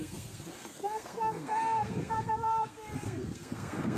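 A person's voice making several drawn-out, high-pitched wordless syllables, from about a second in until near the three-second mark.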